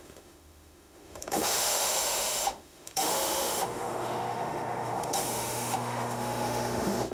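Steam generator iron pressing a patchwork seam open: a click and a short hiss of steam about one and a half seconds in, then after a brief pause a steadier hiss of steam with a low hum for about four seconds.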